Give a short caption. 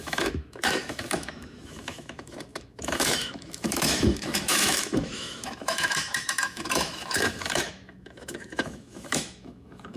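Small plastic toy garbage bins clattering and knocking as they are set down on the floor and handled by a toy garbage truck's lifting arm, in quick clusters of clicks and thunks.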